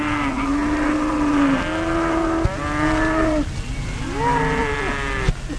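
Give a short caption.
A few dull thumps.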